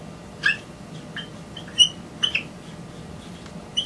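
Dry-erase marker squeaking against a whiteboard while drawing: a string of short, high squeaks, the loudest about two seconds in.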